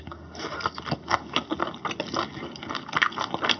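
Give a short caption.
Close-miked wet chewing of grilled beef intestines (gopchang): a dense, irregular run of smacking clicks from the mouth, with a couple of brief lulls.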